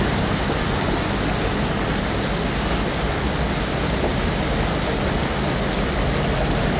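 River water rushing steadily down a small cascade over rocks and concrete blocks.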